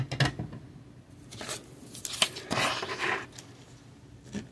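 A printed paper sheet rustling and crinkling as it is picked up and handled, after a light click at the start.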